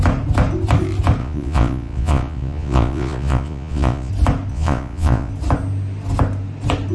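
Kitchen knife chopping a carrot on a cutting board: a run of sharp, irregular knocks, about two to three a second, as the carrot is cut into strips and then diced.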